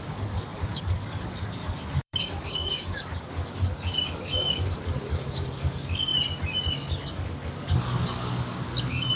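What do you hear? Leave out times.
Small birds chirping, a short high chirp phrase repeated again and again, over a low rumble.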